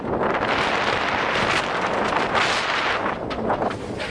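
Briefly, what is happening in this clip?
Cheetah Hunt roller coaster ride heard from the front seat: a loud, steady rush of wind and train noise.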